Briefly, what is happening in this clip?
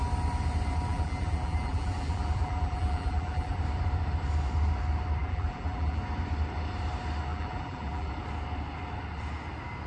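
Diesel rumble of a departing FrontRunner commuter train's MP36PH-3C locomotive, with its EMD 16-645 two-stroke prime mover, pushing from the rear. It fades steadily as the train pulls away.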